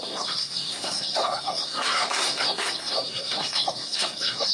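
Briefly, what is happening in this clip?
Farmyard chickens and pigs feeding on the ground: scattered clicks and knocks of pecking and rooting, with occasional hen clucks, over a fast, steady high chirping.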